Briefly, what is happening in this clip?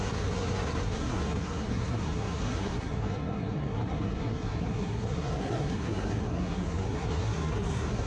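Claas Tucano 420 combine harvester running under load while cutting wheat: a loud, steady machine drone with a faint steady whine over a low rumble.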